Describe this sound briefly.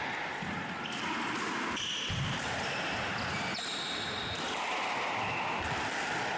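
Squash rally on a wooden court: the ball knocks off racquets and walls, and shoes squeak briefly on the floor, over a loud, steady noise in an echoing hall.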